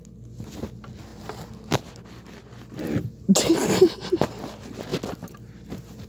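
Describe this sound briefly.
Close handling noise.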